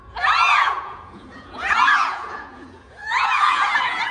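A group of young voices shouting and screaming together in three loud bursts, the last one the longest.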